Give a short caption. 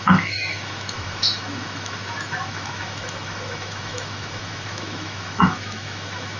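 Computer mouse clicking.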